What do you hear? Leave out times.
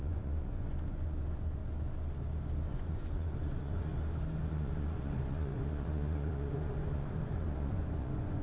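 Steady low drone of a heavy rigid truck's engine and tyres at freeway speed, heard inside the cab.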